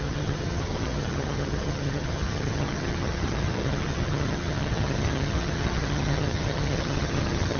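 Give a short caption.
Waterfall cascading down a narrow rock chute: a loud, steady rush of water.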